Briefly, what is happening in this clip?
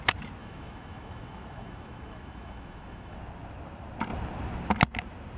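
Skateboard knocks.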